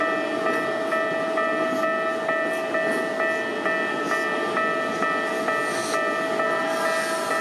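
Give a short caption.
Level crossing warning bell ringing in a rapid, even rhythm while a Keikyu 2000 series electric train rolls past over the crossing, its wheels making a steady rumble.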